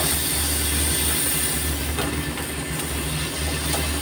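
Gas stove burner flame running under a perforated roasting mesh: a steady rushing hiss with a low rumble. A couple of faint taps come through as tomatoes are turned on the mesh.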